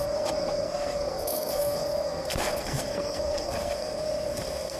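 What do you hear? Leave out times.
Crickets chirping in a night scene of a horror film's soundtrack, a steady high trill with a few faint clicks.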